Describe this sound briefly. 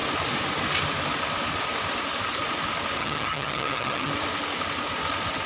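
Diesel engine of a large XCMG XE370CA crawler excavator running steadily as it digs and loads ore, with a constant high whine over the engine's drone.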